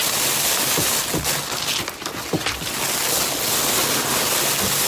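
Packaging crinkling and rustling as a purchased item is unwrapped and pulled out by hand, with many small crackles and a few soft knocks.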